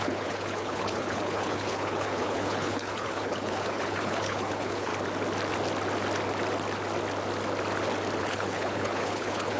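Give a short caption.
Steady rushing noise like running water, unbroken, with a constant low hum underneath.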